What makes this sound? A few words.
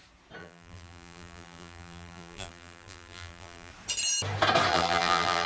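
lathe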